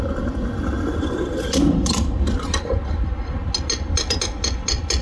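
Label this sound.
gas pump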